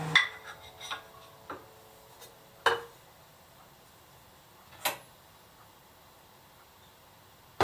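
Kitchenware being handled on a counter: a handful of short, sharp knocks and clinks spaced a second or more apart, the last as the moka pot is lifted, with quiet room tone between.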